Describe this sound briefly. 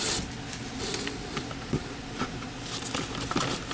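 Hands rummaging in a cardboard shipping box among packaged items.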